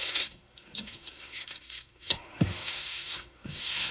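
Thin sheet of rose gold hot-stamping foil rustling and crinkling as hands smooth it flat over cardstock, in faint, broken bursts with a few light clicks.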